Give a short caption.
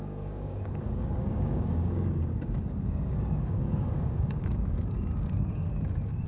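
A car's engine and tyre noise as it moves slowly along the road.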